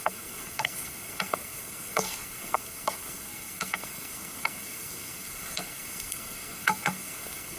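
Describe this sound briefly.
Wood crackling and snapping.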